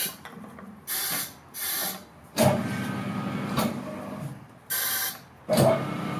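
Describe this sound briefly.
ATH M72 tyre changer with its A34 pneumatic helper arm mounting a tyre on a steel rim.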